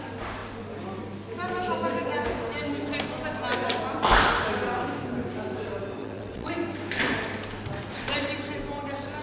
Namur, Belgique - CPAS reception
The main reception of the CPAS. This is an office helping people who have financial difficulties.